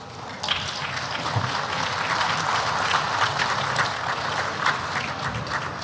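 A large seated audience of parliament members applauding, many hands clapping together, beginning about half a second in.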